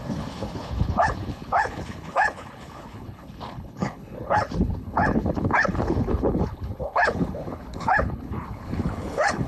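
Dog barking repeatedly: about a dozen short, sharp barks, some coming in quick pairs or runs.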